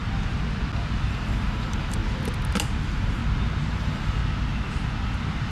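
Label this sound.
rumble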